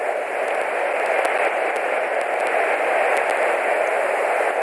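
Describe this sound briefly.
Steady static-like hiss from the nest camera's microphone.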